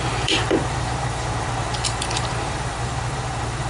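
Two quick clicks about half a second in, the press and release of the tester's plastic push button, with a few faint ticks later and a steady low hum underneath.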